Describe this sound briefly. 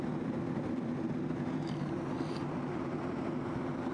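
Jet airliner cabin noise in cruise: a steady, loud drone of engines and rushing airflow with a low, unchanging hum.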